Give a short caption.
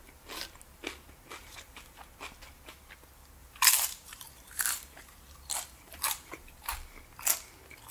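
Close-miked crunching of cheese-sauced tortilla chips being bitten and chewed.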